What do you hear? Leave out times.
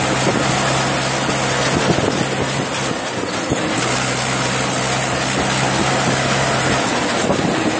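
Mahindra tractor's diesel engine running hard at speed, heard from the driver's seat under a heavy rush of wind and rattle noise.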